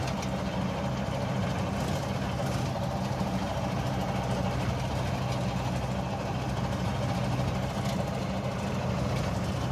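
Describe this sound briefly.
Tractor diesel engine running steadily while it pulls and drives a Gobind super seeder working the ground.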